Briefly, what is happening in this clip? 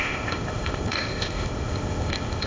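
Small ratchet wrench clicking as it runs the 12 mm nut down on the starter motor's positive terminal.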